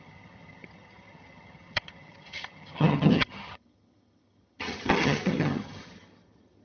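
A steady hiss with a sharp click, then a loud clatter; after a moment of silence a pop-up toaster springs up with a sudden loud clack, followed by noise of a cat scrambling that fades out over about a second and a half.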